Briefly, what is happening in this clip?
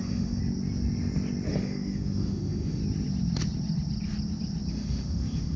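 Insects chirring in a steady high-pitched drone, over a low rumble of wind on the microphone.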